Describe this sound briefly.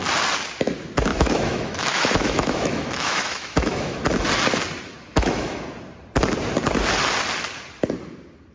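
Fireworks going off in quick succession.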